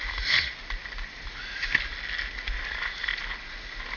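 Low steady rumble of a ski-area magic-carpet conveyor belt carrying skis uphill, with faint scuffs and knocks of skis and poles.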